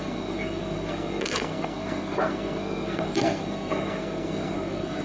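Handling noise from fingers gripping and working the edge of an iPhone 8 close to the microphone: three short clicks and scratches about a second apart, the last the loudest, over a low steady hum.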